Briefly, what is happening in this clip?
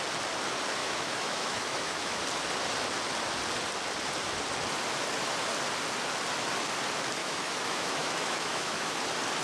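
Heavy tropical rain pouring steadily onto an open parade ground.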